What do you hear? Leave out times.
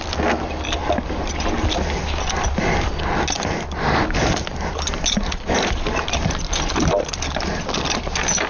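Belgian draft horse logging: metal chains and harness jangling with a busy, irregular scatter of clinks and knocks, along with hoofbeats.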